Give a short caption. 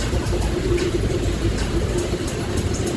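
Steady low rumble of a moving vehicle, with a faint constant hum over it.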